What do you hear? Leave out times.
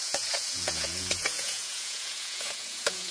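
Onion and spring onion sizzling in hot fat in a steel frying pan while a metal spoon stirs and scrapes them, with many sharp clicks of spoon on pan.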